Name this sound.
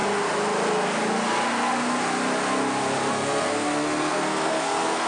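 V8 engine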